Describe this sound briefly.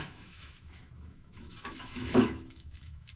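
Sticks of firewood being pushed into a lit sheet-metal wood stove, knocking and scraping against the metal firebox: a handful of separate knocks.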